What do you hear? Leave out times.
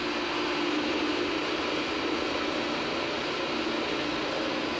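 Electric power drill running steadily, its bit boring slowly into a wooden door, with a held, slightly wavering whine.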